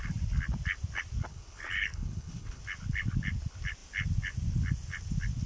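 Mallards calling in a quick run of short, clipped notes, a few a second. Wind buffets the microphone underneath, swelling toward the end.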